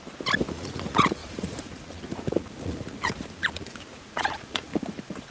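Handling noise as a fish is netted and brought aboard an aluminium boat. It is a string of irregular sharp taps and knocks, with a few short squeaky scrapes.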